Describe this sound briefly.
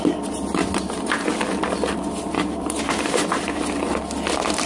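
Dyed gym chalk blocks crushed and crumbled between fingers: many crisp, irregular crunches and crackles.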